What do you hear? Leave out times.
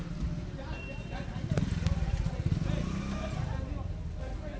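Busy market street ambience: people's voices chattering.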